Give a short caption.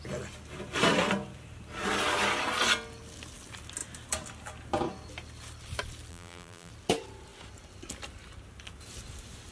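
Cooking over a wood fire: a large metal pot of potatoes boiling and steaming, with scattered knocks and scrapes of a metal skimmer against the pot.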